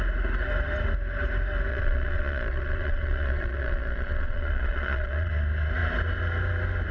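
Yamaha YXZ1000R side-by-side's three-cylinder engine running steadily under way, heard from inside the cab as a loud, constant low rumble whose pitch wavers slightly with the throttle.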